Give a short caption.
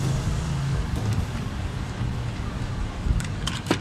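Screwdriver working screws out of a car's plastic interior pillar trim.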